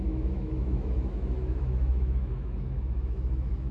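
Steady low hum of an idling diesel truck engine, unchanging in pitch throughout.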